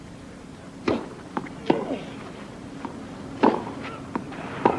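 Tennis rally on a clay court: sharp pocks of rackets striking the ball, four loud hits about a second or more apart, with softer bounce sounds between them, over a low steady broadcast hum.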